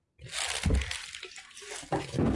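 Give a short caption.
A few light knocks of a cardboard box being handled.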